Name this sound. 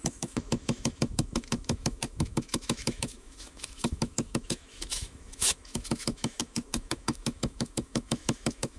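knife scraping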